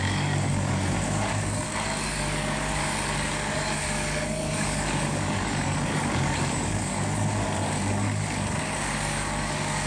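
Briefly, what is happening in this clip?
Excavator-mounted ballast tamping heads running, their tines vibrating in the track ballast, over the steady run of the excavator's engine. The low engine hum swells and eases a few times.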